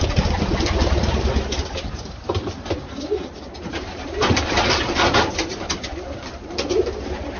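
Domestic pigeons cooing in the loft, in short low warbles a few times, with a low rumble of handling noise in the first couple of seconds and some brief rustling bursts near the middle.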